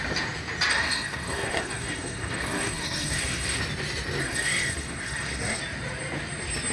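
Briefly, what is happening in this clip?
Coal-laden freight wagons rolling past close by, their steel wheels rumbling and clattering on the rails.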